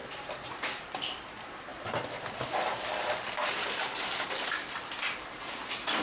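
Moulded plastic packaging tray and its clear lid being handled as a toy helicopter is lifted out: irregular crackles, clicks and light knocks. The sharpest clicks come about three seconds in and again about five and a half seconds in.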